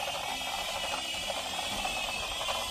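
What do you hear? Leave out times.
Toy missile-launcher truck being pushed by hand: its friction-motor gears rattle.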